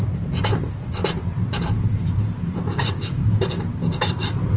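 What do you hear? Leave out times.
Felt-tip marker writing on paper: a run of short scratching strokes as the words are written out, over a steady low hum.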